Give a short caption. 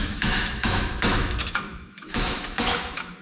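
Slide hammer with a seal-puller hook yanking the inner axle seal out of a Dana 44 axle tube.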